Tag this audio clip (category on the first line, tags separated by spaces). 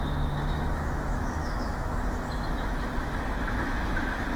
Soundscapes > Nature
nature sound-installation raspberry-pi weather-data alice-holt-forest soundscape Dendrophone natural-soundscape phenological-recording artistic-intervention modified-soundscape data-to-sound field-recording